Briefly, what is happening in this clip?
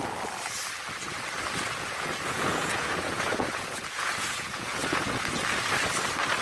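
Floodwater churning and splashing as the camera moves through it alongside the road divider, with wind on the microphone.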